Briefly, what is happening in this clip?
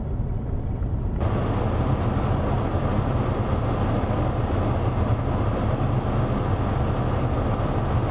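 Strong blizzard wind buffeting the microphone, a steady low rumble with hiss.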